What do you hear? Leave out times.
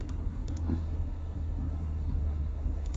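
Computer mouse clicking.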